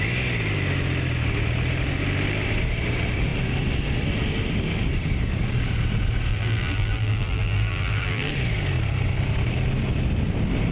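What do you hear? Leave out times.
Motorcycle engine running steadily under way, heard from a helmet camera.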